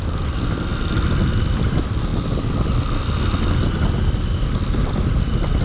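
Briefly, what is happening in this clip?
Motorcycle engine running under way, with road and wind noise.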